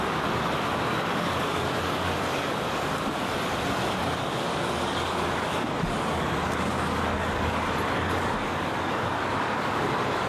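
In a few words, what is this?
street traffic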